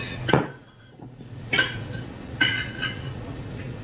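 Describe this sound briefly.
Cutlery clinking against dinner plates, a few sharp clinks with a short ring.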